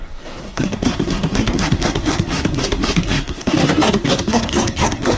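Old carpet being torn up off the floor by hand: a dense run of rapid crackling rips and snaps that stops shortly before the end.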